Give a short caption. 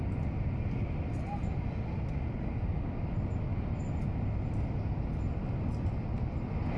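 Steady running noise inside the cabin of an N700-series Shinkansen at speed: a deep rumble with a hiss of air and wheels.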